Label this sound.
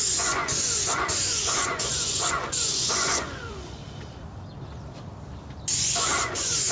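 paint sprayer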